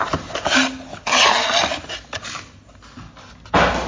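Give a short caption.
Hands handling and opening a cardboard toy box with a plastic window.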